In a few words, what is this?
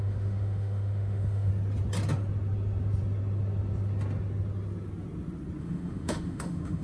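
kitchen appliance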